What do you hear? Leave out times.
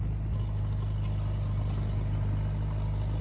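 Komatsu D20A crawler bulldozer's diesel engine running steadily under work.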